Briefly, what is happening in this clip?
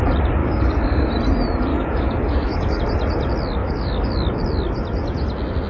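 Four-engined Airbus A380 jetliner climbing out after takeoff, its steady engine rumble slowly fading as it flies away.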